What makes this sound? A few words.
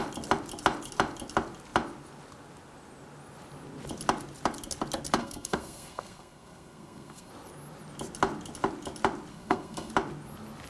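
metal clicks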